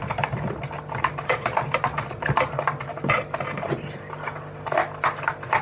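Light, irregular clicks and taps of fingers working pastrami slices through beaten egg on a stainless-steel plate, metal against metal and wet food.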